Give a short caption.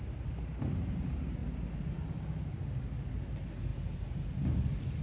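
City street ambience of road traffic.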